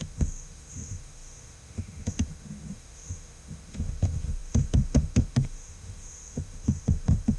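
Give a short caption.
A LEGO train's motor running with a wavering whine as its wheels rattle over plastic LEGO track.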